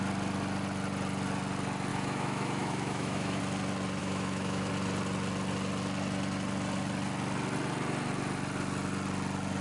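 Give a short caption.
Briggs & Stratton engine on a Rickel push lawn mower running steadily.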